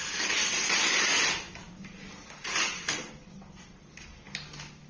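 Toy RC off-road car's small electric motor and gears whirring as it drives, in two spells: a longer, louder one in the first second and a half and a shorter one around three seconds in. A few light clicks follow near the end.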